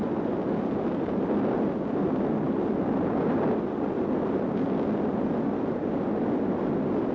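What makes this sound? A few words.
explosion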